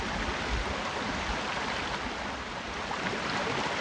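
Shallow creek water running over and around rocks: a steady, even rushing.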